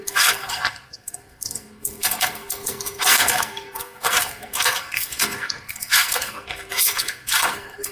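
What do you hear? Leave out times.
Plastic clips of a Lenovo ThinkPad T470's bottom cover snapping loose as it is pried around its edge with a plastic guitar pick: a quick run of sharp clicks and snaps.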